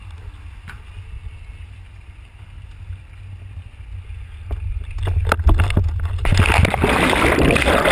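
A person jumping into a swimming pool: a few knocks, then a loud splash about six seconds in, followed by continuous splashing and churning water close to the camera.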